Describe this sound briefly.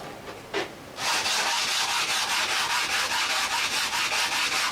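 Hand sanding: a sanding block rubbed back and forth along the edge of a wooden box lid.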